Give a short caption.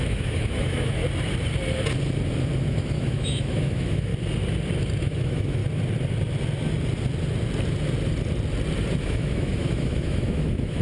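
Steady low rumble of a moving motorbike filmed from on board, with its engine running and wind on the GoPro's microphone, in city scooter traffic.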